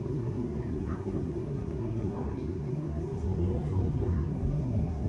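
Steady low drone of machinery inside a passenger submarine's cabin, with one constant hum tone over the rumble. Faint passenger voices murmur underneath.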